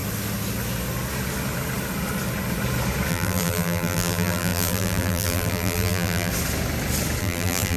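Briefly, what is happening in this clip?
Kubota KL340 tractor's diesel engine running steadily while the tractor moves off and drives along towing a rice-husk spreader.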